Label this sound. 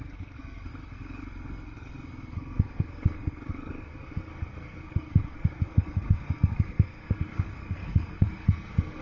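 dirt bike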